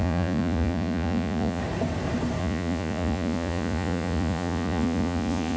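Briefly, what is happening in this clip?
Steady low rumble and hum of a DisneySea Transit Steamer Line boat's engine running at cruising speed.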